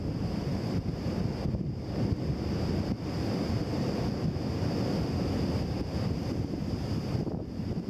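Gusty tropical-storm wind buffeting the microphone in a loud, rushing roar that rises and dips with the gusts.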